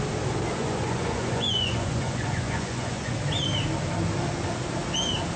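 Young common moorhens giving short high peeping calls, four in all, about one every two seconds, each note rising then falling in pitch, over a faint low hum.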